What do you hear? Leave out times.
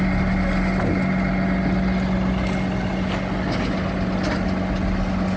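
A Freightliner M2 106 bucket truck's diesel engine idling.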